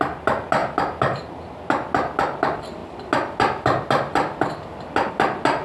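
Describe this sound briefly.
Mallet striking a chisel to carve limestone.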